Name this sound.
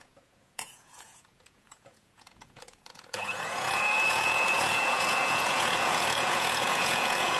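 hand mixer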